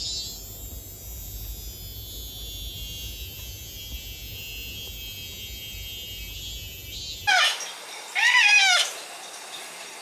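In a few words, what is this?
cicada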